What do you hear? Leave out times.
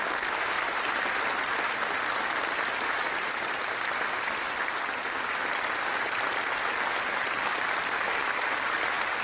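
A large audience applauding steadily for nearly half a minute.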